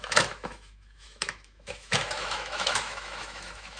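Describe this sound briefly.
Rapid, irregular clicking and tapping in dense runs with short pauses, like small hard objects being handled close by.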